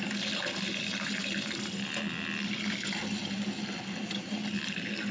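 Handheld coffee frother running steadily, its spinning wire whisk churning hot chocolate in a pan with a watery swishing and a faint motor hum.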